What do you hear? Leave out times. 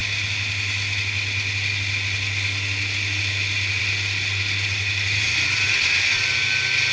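Snowmobile engine and track running steadily at trail speed.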